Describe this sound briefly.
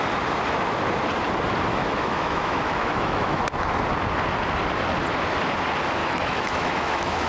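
Steady, loud rush of air across the camera microphone from the paraglider's flight through the air.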